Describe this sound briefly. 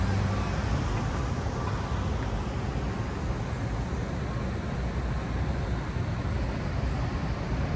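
City street traffic.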